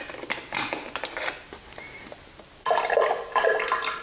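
Light plastic clicks and knocks as a small toy water pistol is handled. About three seconds in, tap water runs and splashes into the pistol's filler hole as it is filled at a bathroom basin.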